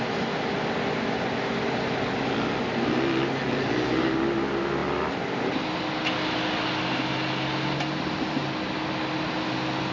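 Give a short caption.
Titan V8-swapped Nissan Xterra crawling up rocks, its engine running steadily.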